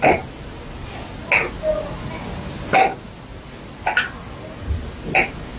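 A soft plastic bottle of green tea seed oil squeezed over a glass beaker, giving five short squirts about a second or so apart as the oil is measured out.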